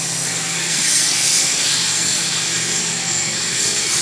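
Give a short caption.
Steady hum of a powered-up CNC machining center, made of several steady tones.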